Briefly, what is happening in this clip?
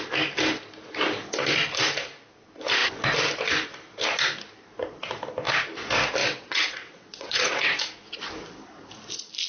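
Small metal magnetic balls clicking and snapping together as they are pulled apart and rearranged by hand, in irregular runs of sharp clicks and short rattles.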